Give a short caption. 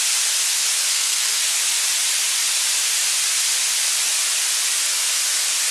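A waterfall with about a 77 m drop, heard close to its base: a steady, loud hiss of falling water.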